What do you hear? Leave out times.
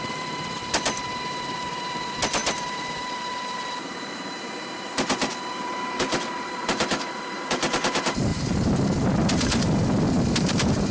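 A GAU-18 .50-calibre machine gun, door-mounted on an HH-60 Pave Hawk helicopter, firing a series of short bursts, roughly a dozen, over the helicopter's steady cabin noise.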